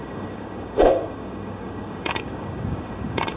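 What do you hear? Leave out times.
A few light knocks as pieces of chicken tikka are set on a steel serving platter.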